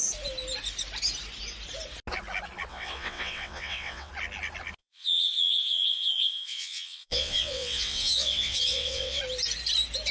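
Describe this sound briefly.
A string of different bird calls cut one after another.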